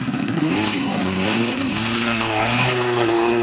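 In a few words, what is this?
motorcycle engine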